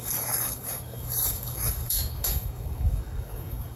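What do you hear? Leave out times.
Scattered small metallic clicks and scrapes of fence wire being worked by hand at a steel T-post, over an irregular low rumble.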